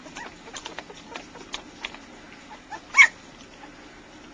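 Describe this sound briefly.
A litter of three-week-old puppies whimpering in short, high-pitched cries.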